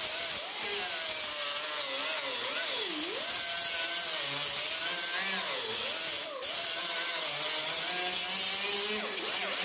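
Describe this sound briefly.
Angle grinder with an abrasive disc grinding tack welds flush on a steel car hood, around a welded-in hood-pin cup. It runs with a shrill hiss whose pitch wavers as the disc bears on the metal.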